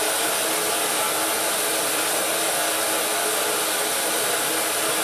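Jackson commercial dishwasher running its final rinse: a steady rush of water spraying inside the closed machine, with a faint steady hum.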